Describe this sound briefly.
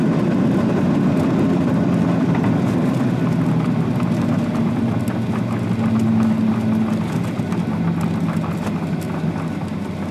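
Boeing 737 landing, heard from the cabin over the wing.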